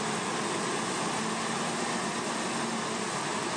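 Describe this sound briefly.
Wayne automated side-loader recycling truck running, with its engine and hydraulics working the cart arm.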